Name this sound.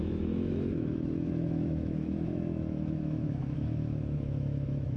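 motorcycle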